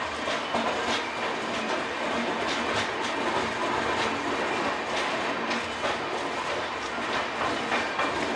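A train rolling past on the adjacent track, its wheels clattering over rail joints in a steady stream of clicks and rumble.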